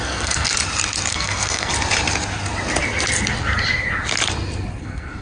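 A small clear plastic zip bag of metal screws being handled and opened: the plastic crinkles and the screws click and rattle as they are tipped into a palm, in a string of short clicks, busiest about half a second in and again just after four seconds.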